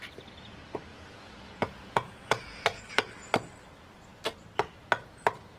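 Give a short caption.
Hatchet chopping a wooden bowl blank on a chopping block.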